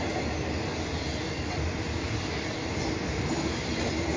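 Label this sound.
freight train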